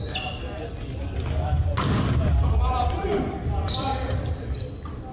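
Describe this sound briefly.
A volleyball being hit and bouncing on a hardwood gym floor: sharp, echoing smacks scattered through a large hall.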